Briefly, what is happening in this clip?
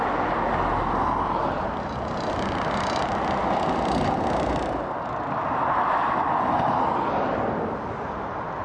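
Steady traffic on a dual carriageway: lorries and cars passing one after another, tyre and engine noise swelling and fading as each goes by.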